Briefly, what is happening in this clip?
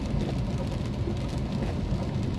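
Car driving in rain, picked up by a dashcam: a steady low rumble of engine and tyres with the hiss of rain on the car.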